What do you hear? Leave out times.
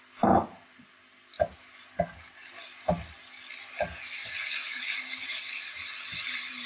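Garlic and browned onions sizzling in a non-stick frying pan as they are stirred with a spatula.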